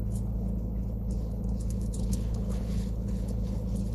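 Steady low hum inside a parked car's cabin, with faint, scattered light ticks and one slightly louder tick a little past halfway.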